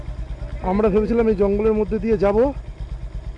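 Motorcycle engine idling steadily, a low, even pulse.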